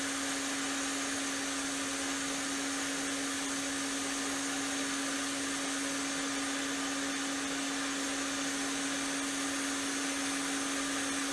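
Hot air rework gun running and blowing on a thermocouple probe: a steady hum over a faint airy hiss.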